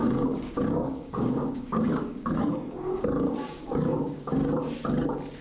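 Old bull Steller sea lion roaring over and over, a throaty call about twice a second.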